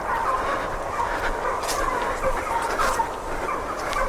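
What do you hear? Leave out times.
Pack of deer hounds baying in chorus, many overlapping calls while running a deer on a hot trail.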